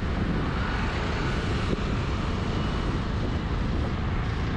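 Steady rumble and hiss of traffic and a moving vehicle on the road, unchanging throughout.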